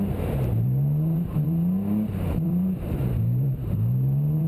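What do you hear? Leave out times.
BMW E28 engine driving on a wet road.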